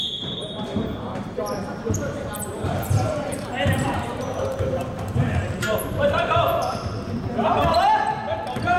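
Basketball being dribbled on a hardwood sports-hall floor during play, its bounces echoing in the large hall, with players' voices calling out.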